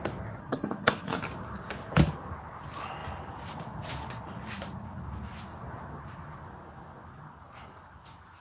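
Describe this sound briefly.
Handling noise from setting up a battery charger: scattered clicks and knocks and rustling as an extension cord is unrolled and the charger is connected.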